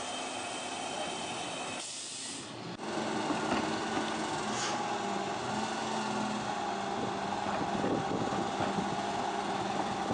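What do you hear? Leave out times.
Pak Mor rear-loader garbage truck's hydraulics whining and hissing over the running truck engine as the rear cart tipper lifts and dumps a recycling cart into the hopper, with a few sharp knocks.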